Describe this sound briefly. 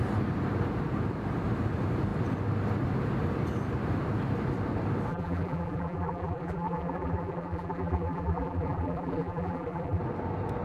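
Steady cabin noise of an Airbus A320 in cruise: the rush of airflow and engine drone, with a faint steady hum.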